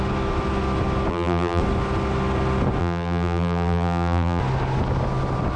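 Evinrude E-TEC G2 175 hp two-stroke V6 outboard running steadily with the boat planing at speed. Water rushes from the wake and wind buffets the microphone.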